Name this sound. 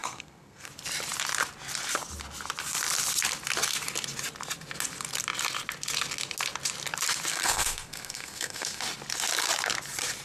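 candy wrapper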